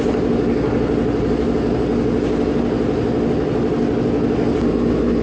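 Steady low machine hum with a faint rumble beneath, unchanging throughout.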